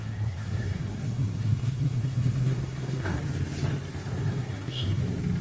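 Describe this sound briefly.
Steady low rumble like motor traffic or an engine running.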